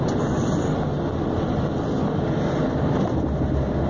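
Cab noise of a VW Constellation 24-280 truck on the move: the diesel engine running steadily at low speed, with road and tyre noise.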